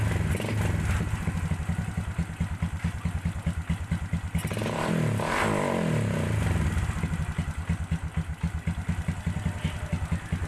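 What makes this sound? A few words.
motorcycle engine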